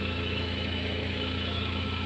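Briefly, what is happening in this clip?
Small engine of an auto-rickshaw running steadily with a constant low hum, heard from the passenger seat.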